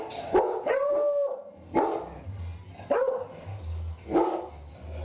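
Beagle barking repeatedly, about one bark a second, with one call about half a second in drawn out into a short howl.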